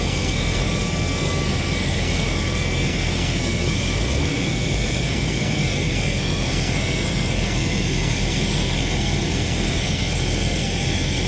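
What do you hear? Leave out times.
Steady, loud noise of an Airbus A380's jet engines running, heard from the pushback tug under the nose gear.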